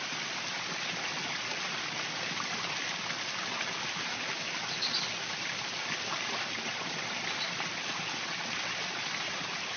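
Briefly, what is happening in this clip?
Steady trickling and splashing of water running into a garden koi pond from a small waterfall.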